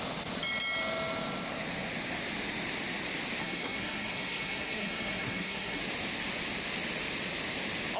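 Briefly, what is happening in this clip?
Cold lahar mudflow from Mount Semeru rushing down a river channel: a steady, heavy rushing noise of muddy water and sediment.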